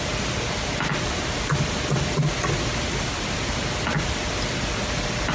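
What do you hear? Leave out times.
Computer keyboard keystrokes: scattered single clicks and short quick runs of two or three, about ten in all, with pauses between them.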